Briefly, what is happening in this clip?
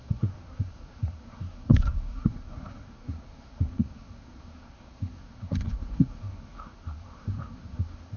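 Water slapping and knocking against the hull of an inflatable stand-up paddleboard, picked up through a camera mounted on the board: irregular low thuds, with a few sharper knocks.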